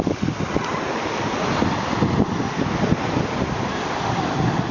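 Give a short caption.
Small waves breaking and washing on a sandy shore, with wind buffeting the microphone in gusts.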